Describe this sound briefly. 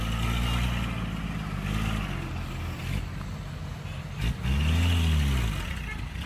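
Heavy diesel engines of construction machines working.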